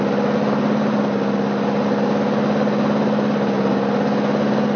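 Small single-cylinder Briggs and Stratton Quantum lawn mower engine running at a steady speed.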